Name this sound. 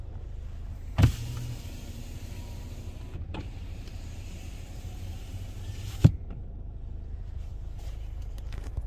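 power window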